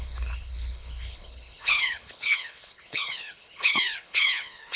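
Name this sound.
bird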